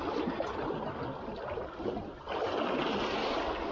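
Small sea waves washing and splashing against shoreline rocks, swelling louder for about a second near the end.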